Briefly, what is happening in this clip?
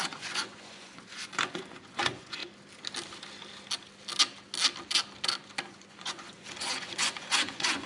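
Socket ratchet clicking as it tightens the worm-drive Jubilee clip on a radiator hose.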